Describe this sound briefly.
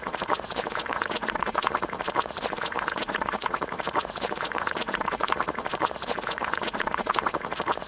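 Water boiling, bubbling steadily as a dense, even run of small pops.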